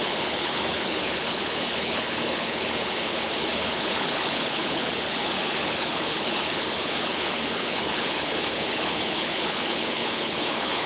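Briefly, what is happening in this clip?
Cabin noise of a Cessna 152 in flight: its four-cylinder Lycoming engine, propeller and rushing airflow make a steady, even drone with no change in pitch.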